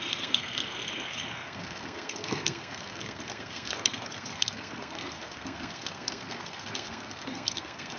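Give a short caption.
Rain falling steadily, an even hiss dotted with scattered sharp ticks of drops.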